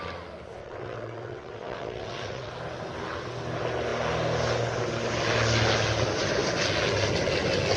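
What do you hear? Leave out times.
A de Havilland DH89 Dragon Rapide twin-engined biplane flying past, its piston engines and propellers droning.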